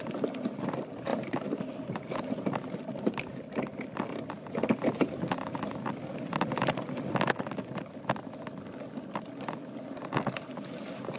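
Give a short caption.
Voodoo Bizango mountain bike ridden over a rough dirt singletrack: a steady rumble of tyres on the trail, with constant rattling clicks and knocks from the bike over bumps.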